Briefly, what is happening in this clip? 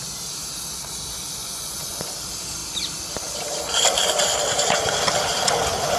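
Roundhouse George live-steam garden railway locomotive.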